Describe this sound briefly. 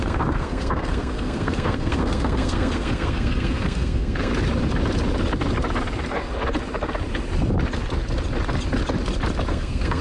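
Mountain bike descending a rough, rocky downhill track at speed: wind buffets the microphone, and tyres, chain and frame rattle and knock continuously over rocks and roots.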